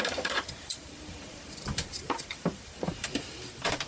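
Scissors snipping ribbon and lace: a scatter of faint, sharp snips and clicks at irregular spacing.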